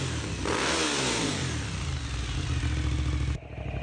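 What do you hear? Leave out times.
2005 Cagiva Raptor 1000's V-twin engine, through twin Remus Grand Prix exhausts, being blipped again and again from idle.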